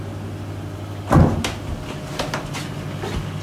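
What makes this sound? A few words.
knock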